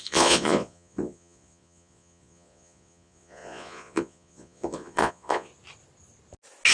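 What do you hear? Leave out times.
Light knocks and clicks of a tape measure, steel rule and pen handled on a wooden workbench.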